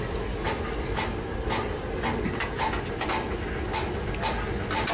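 Loose steel bolts and nuts clinking as a hand rummages through them in a round metal container: irregular sharp metallic clicks, a sharper pair near the end, over a steady low hum.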